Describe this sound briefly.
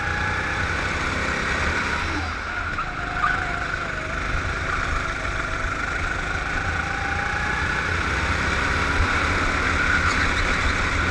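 Go-kart engine running hard at speed on track, its revs rising and falling between the straights and the corners.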